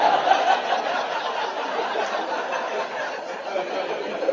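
Audience laughing at a comedy show, loudest at the start and dying down gradually.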